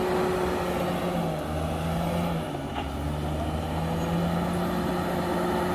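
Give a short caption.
Komatsu D68ESS crawler dozer's diesel engine running hard while the blade pushes earth. The engine note dips and recovers several times as the machine takes load.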